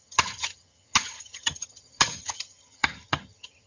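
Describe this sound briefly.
Freshly sharpened golok tebas (heavy machete) chopping into a standing bamboo stalk.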